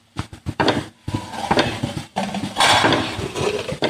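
A spatula stirring and scraping a vegetable filling in a kadhai, in short irregular strokes, with a sharper knock against the pan about two and a half seconds in.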